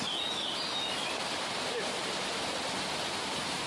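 Steady outdoor background noise with a few high bird chirps in the first second, and one brief short sound about two seconds in.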